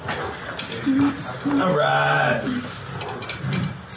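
A man's voice making short wordless vocal sounds, a brief one about a second in and a louder held one about two seconds in, with quiet room noise between.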